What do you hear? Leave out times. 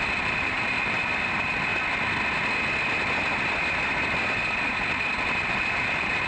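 Junior champ kart's small engine running flat out at steady high revs, heard close up from on board the kart as it laps a dirt oval.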